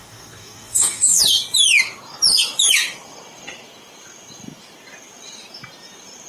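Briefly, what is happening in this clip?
Tree squirrel calling.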